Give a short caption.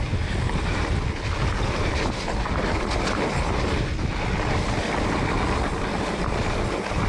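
Wind rushing over the action camera's microphone and the tyres of a Specialized Turbo Levo electric mountain bike rolling down a dirt forest trail. Constant knocks and rattles come from the bike over bumps.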